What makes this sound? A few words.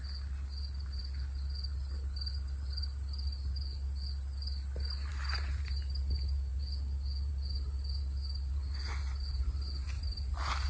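cricket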